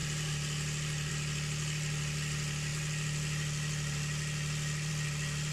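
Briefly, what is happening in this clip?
Porsche 992's turbocharged flat-six idling steadily through an Akrapovic aftermarket exhaust: an even, deep purr that holds one pitch throughout, with no revving.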